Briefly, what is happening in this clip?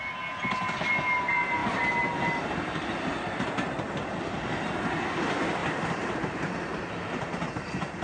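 Bombardier MR-90 electric multiple-unit commuter train passing close by.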